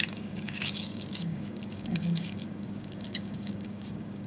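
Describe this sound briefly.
Boiled egg shell crackling in small, irregular clicks as it is peeled off by hand.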